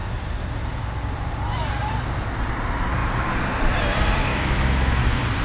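Phoenix Flight Gear 110mm micro quadcopter with 8 mm 0820-15 brushed motors whining high overhead, its pitch rising and falling with the throttle. Under it, a steady low rumble of wind on the microphone.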